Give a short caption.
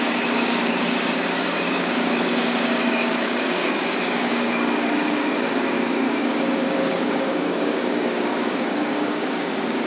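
High-speed tissue paper slitting machine running at about 576 metres a minute: a steady mechanical whir of rollers and the moving paper web.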